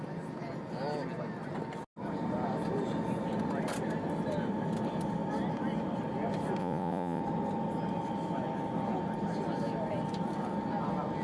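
Airliner cabin noise while taxiing on the ground, the jet engines running at low power under a murmur of passengers' voices. The sound breaks off for an instant about two seconds in, then comes back slightly louder with a steady thin whine running through it.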